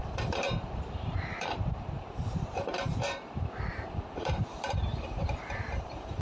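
Short, harsh bird calls like crows cawing, coming in small clusters several times, over a low rumble.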